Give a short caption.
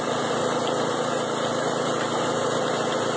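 Vintage Jaeger cement mixer's engine running steadily, turning the drum.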